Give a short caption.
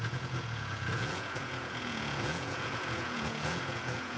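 Old two-stroke snowmobile engine running in the chassis, idling unevenly.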